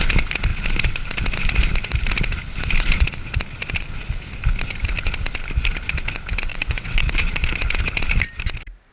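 Mountain bike rattling and clattering over a rough, rocky track: a dense, fast run of knocks and rattles from the bike and its tyres on stones, with a low rumble of wind on the microphone. It cuts off suddenly near the end.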